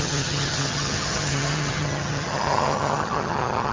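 Road traffic: cars driving past on a city street, a steady rush of tyres and engines, with a low engine hum in the first half.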